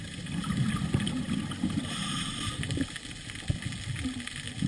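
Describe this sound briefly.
Underwater sound from a GoPro in its housing.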